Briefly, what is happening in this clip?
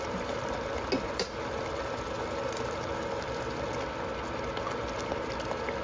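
Liquid boiling steadily, with a few small clicks.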